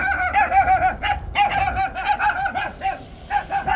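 Chickens clucking in a fast, continuous run of short calls that softens near the end.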